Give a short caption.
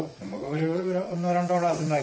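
A man speaking, with nothing else heard.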